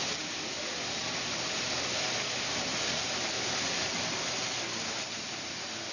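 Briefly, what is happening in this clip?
Artificial waterfall spilling from a timber wall over rockwork into a pool.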